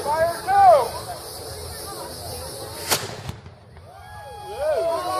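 A single black-powder gun firing about three seconds in, heard as one short, sharp crack. The camera's audio squashes the blast, so it sounds much weaker than it was, and the sound drops away briefly right after it.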